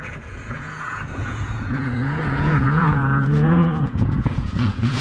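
Rally car at full throttle on a gravel stage, approaching and passing close by. The engine note rises and dips as the driver shifts and lifts, and is loudest about four seconds in. As it goes past there is a sharp clatter of gravel thrown up by the tyres.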